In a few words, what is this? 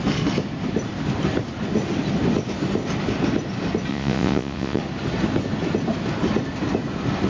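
freight train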